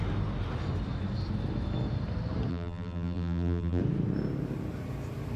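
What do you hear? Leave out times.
Street traffic: motor vehicles running along the road, a steady low rumble.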